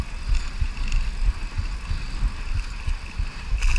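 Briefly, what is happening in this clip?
Wind buffeting the microphone of a camera riding on a moving Brompton folding bicycle, heard as an uneven low rumble, with the bike's rolling tyre and drivetrain noise beneath it.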